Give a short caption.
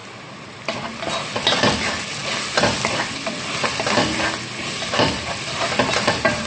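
Wooden spatula knocking and scraping as onions and spices are stirred in a pot.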